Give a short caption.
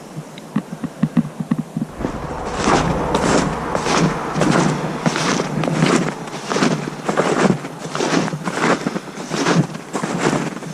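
Footsteps of a person walking in snowshoes on a snowy trail.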